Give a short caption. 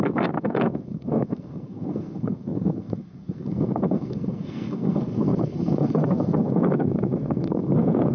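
Gusting wind buffeting the microphone: a loud, rumbling noise that rises and falls irregularly.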